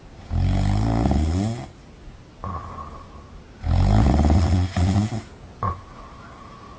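Bulldog snoring in its sleep: two long, rattling snores about three seconds apart, with quieter snuffling breaths between them.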